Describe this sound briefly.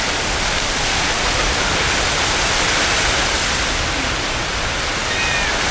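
Castle Geyser erupting in its water phase: a steady rush of water and steam jetting from its cone.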